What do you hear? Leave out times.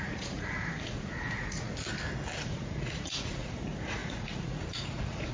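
Chewing and eating by hand.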